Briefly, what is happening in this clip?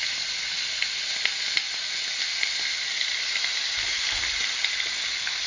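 Slices of wild boar shoulder loin sizzling in a hot pan greased with melted boar back fat, a steady hiss with many small pops and crackles as the meat sears.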